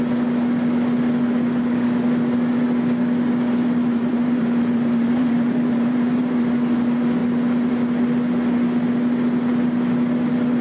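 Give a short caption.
Volvo B10BLE bus's rear-mounted diesel engine heard from inside the passenger saloon, running with a loud, steady drone whose pitch does not change.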